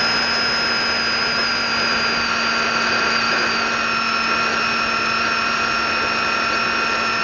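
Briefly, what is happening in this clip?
Electric motor and propeller of a foam RC plane whining steadily in flight, picked up by the onboard camera, with a high tone that shifts slightly in pitch a few times.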